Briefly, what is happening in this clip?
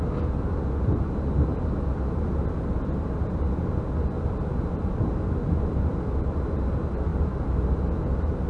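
Stadler Variobahn low-floor tram running along the line: a steady low rumble of wheels and running gear, with a faint steady whine over it.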